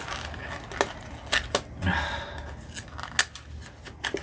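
Hands handling and opening a small cardboard box: a series of sharp clicks and crinkles, with a short rustling tear about two seconds in.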